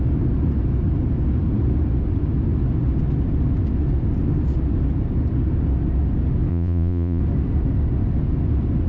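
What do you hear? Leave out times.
Cabin noise aboard a Boeing 787-9 airliner: a steady low rumble of engines and airflow, even throughout.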